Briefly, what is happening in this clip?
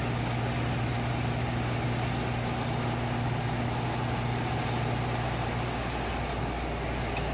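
Otokar Sultan bus's diesel engine running steadily on the move.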